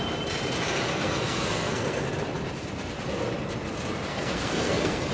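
Tank cars of a freight train rolling past: steady wheel rumble and clatter over the rails, with a thin high wheel squeal that stops about a second in.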